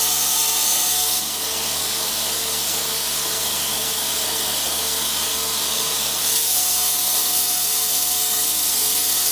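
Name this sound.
belt grinder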